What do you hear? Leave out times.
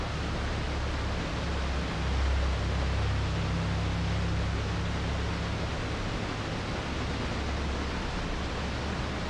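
Small waterfall splashing down rocks: a steady rush of falling water.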